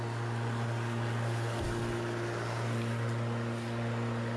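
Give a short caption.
Spear and Jackson 40V cordless rotary lawnmower running and cutting grass.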